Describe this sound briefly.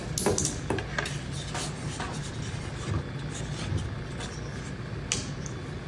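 Scattered light clicks and taps of thin wooden veneer strips and plastic spring clamps being handled on a wooden tabletop.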